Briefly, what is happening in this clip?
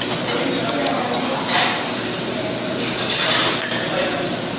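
Forks and spoons clinking and scraping against ceramic plates and bowls during a meal, over a steady background hum.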